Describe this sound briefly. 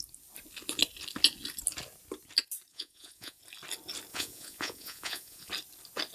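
Close-miked chewing of enoki mushrooms in a spicy sauce: a fast run of short, wet, crunchy chews.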